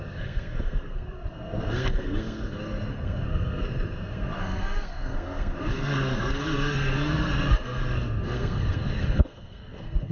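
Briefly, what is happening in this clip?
Yamaha dirt bike engine revving up and dropping back over and over as the rider accelerates and backs off around a motocross track.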